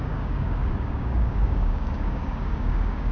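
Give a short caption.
Street traffic ambience.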